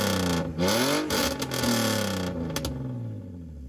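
BMW E46 330Ci's 3.0-litre straight-six revving through an exhaust with its rear silencer sawn off, effectively a straight pipe. The revs are falling at first, blip up once about a second in, then sink slowly back toward idle.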